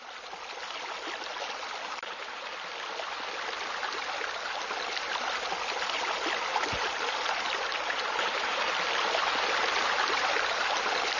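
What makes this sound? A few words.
water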